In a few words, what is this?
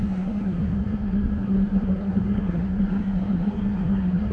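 train engine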